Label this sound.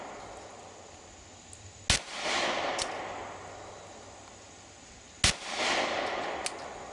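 pistol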